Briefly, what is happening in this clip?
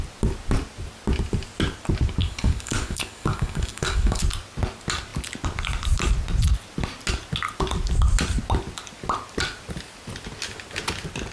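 ASMR trigger sounds right at the microphone: quick clicks, taps and mouth sounds in irregular rapid flurries.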